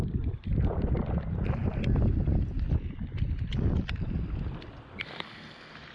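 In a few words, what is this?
wind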